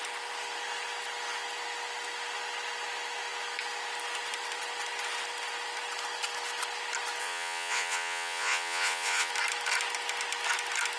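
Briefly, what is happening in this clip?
Small metal lathe running with a steady motor hum while a threading die cuts a 1/4-28 thread on a bronze screw blank.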